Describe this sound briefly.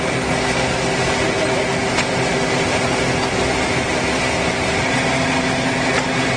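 Water rushing steadily over a weir spillway.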